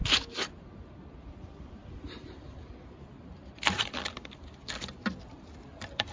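A cat swatting at a leaf with its claws, making short rustling and scraping sounds. There is one quick cluster near the start, then several more from about three and a half seconds in.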